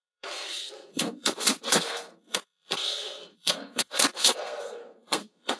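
Small magnetic balls snapping together one at a time in sharp, irregular clicks, about a dozen, with a soft rattle of balls shifting between the clicks.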